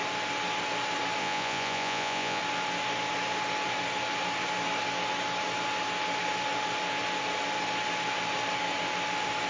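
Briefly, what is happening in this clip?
TIG welding arc from a Miller Dynasty 350 on thin-wall stainless sanitary tubing.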